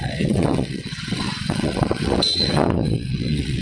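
Wind buffeting a phone microphone on a moving motorbike, with the bike's engine and road noise underneath, rising and falling in gusts.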